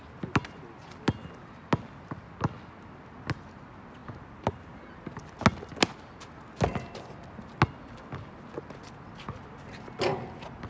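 Basketball bouncing on an asphalt court, sharp bounces at an uneven pace as a player dribbles, mixed with footsteps and sneaker scuffs on the pavement.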